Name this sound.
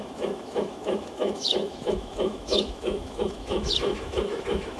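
model train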